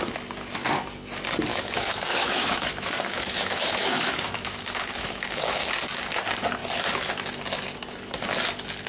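White packing paper crinkling and rustling as it is pulled off a potted orchid, in irregular handfuls, the loudest about two and a half and four seconds in.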